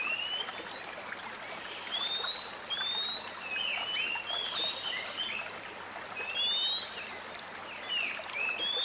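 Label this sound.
magpie-robin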